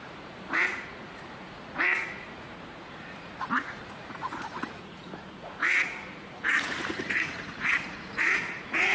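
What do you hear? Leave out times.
Australian wood ducks calling.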